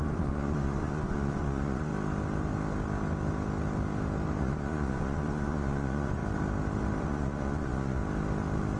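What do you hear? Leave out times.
Yamaha XSR 125's single-cylinder four-stroke engine through its stock exhaust, running at a steady pitch while the bike cruises.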